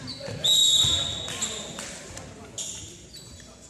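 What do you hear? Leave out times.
Basketball game in a school gym: a ball dribbling and voices.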